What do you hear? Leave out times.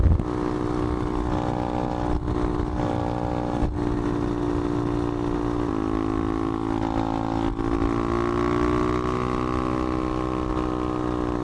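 Small single-cylinder four-stroke pit bike engine running hard at road speed.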